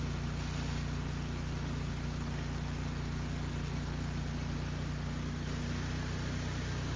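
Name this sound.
welder engine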